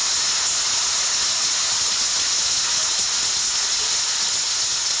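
Hailstorm: hail and heavy rain coming down hard in a loud, steady hiss.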